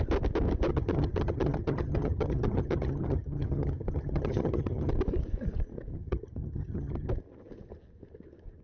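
Rapid running footfalls on pavement during a foot chase, picked up by a police officer's body-worn camera, over a loud low rumble. The running stops suddenly about three-quarters of the way through.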